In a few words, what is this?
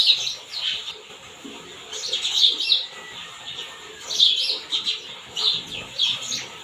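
sparrow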